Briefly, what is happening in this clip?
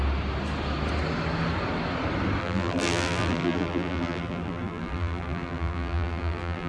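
Street traffic: a heavy truck's engine rumbling steadily.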